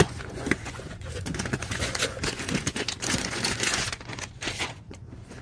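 A cardboard box being opened by hand: the flaps pulled back, then a run of crinkling and rustling as the white wrapping around the item inside is handled and lifted out.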